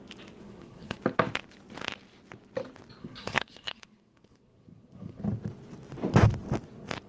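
Irregular handling noises close to the microphone: soft taps, clicks and knocks from hands working purple slime and a plastic pen, with two louder thumps, one about a second in and one about six seconds in.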